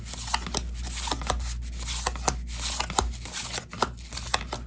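Cardboard trading cards being thumbed one at a time off a stack and dropped onto a pile: faint, irregular ticks and slides, about three a second.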